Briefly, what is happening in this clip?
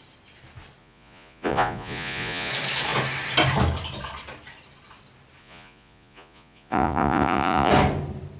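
Kitchen clatter: metal pots, lids and utensils knocking and clanking in a series of separate, ringing strikes.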